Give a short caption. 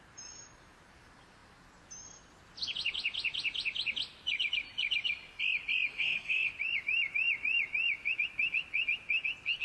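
Northern mockingbird singing: a string of different phrases, each note repeated quickly several times.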